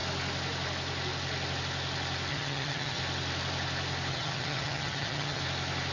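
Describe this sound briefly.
Mitsubishi 4D30 four-cylinder diesel engine of an open-frame 30 kVA generator set starting: a first burst of noise dies away.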